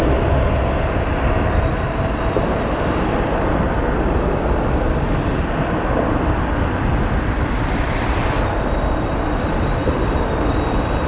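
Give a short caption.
Steady road noise from a vehicle moving along a gravel street: tyre rumble with heavy low wind buffeting on the camera's microphone.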